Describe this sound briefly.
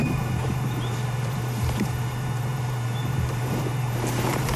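Engine of an open safari game-drive vehicle running steadily at low revs, a constant low hum.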